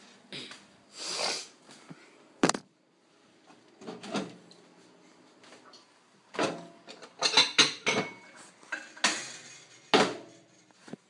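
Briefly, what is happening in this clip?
Eating cereal: a spoon clinking and scraping against a bowl in scattered sharp knocks and short noisy bursts.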